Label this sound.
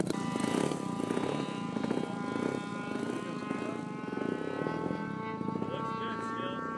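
model aircraft engine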